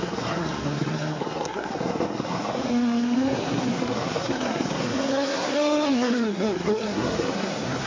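A rally car's engine at speed on a stage, its note climbing as it accelerates toward the listener, dipping sharply and coming back up as it passes about six and a half seconds in, then rising again.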